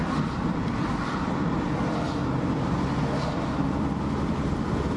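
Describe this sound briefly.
Steady engine and tyre noise inside a van's cab at dual-carriageway speed.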